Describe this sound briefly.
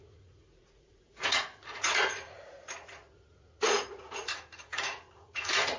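Metal clicks and clanks of a Barrett 99-1 .50-calibre single-shot bolt-action rifle being handled and reloaded between shots, in several short clusters.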